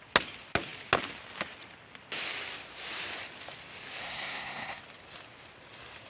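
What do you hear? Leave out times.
A knife chopping into a green palm frond's stem: about eight sharp strokes.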